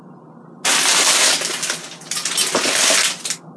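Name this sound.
plastic bag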